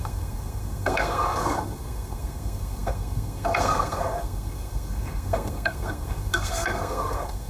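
Metal spoon stirring and scraping minced meat around a metal pot: three longer scrapes with small clinks between. The mince is cooking dry in its spices, with no water added yet.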